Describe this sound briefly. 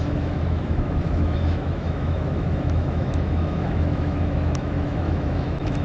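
Steady low droning hum of a large warship's engines and machinery as the frigate passes close by.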